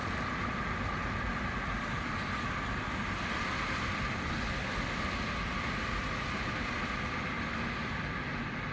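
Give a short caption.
Steady road noise of a moving car heard from inside the cabin: a low rumble of engine and tyres.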